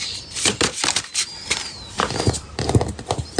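Tarot cards being handled and shuffled by hand, a run of light, irregular card clicks and flicks. A faint high gliding whistle sounds in the background about halfway through and again near the end.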